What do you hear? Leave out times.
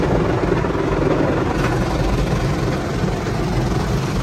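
Automatic car wash's rotating brushes and water spray working over the car, heard from inside the closed cabin.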